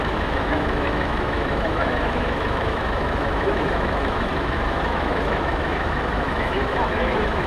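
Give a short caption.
Steady city street noise: a constant low traffic rumble with many people's voices chattering.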